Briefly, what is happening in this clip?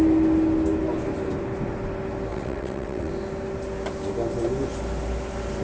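Hum of a trolleybus's electrical equipment heard from inside while it stands still, with a low rumble of passing road traffic.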